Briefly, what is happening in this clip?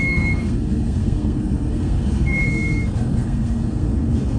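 Traction elevator car travelling downward.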